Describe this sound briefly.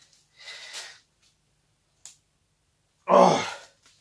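A man straining with effort: short puffing breaths.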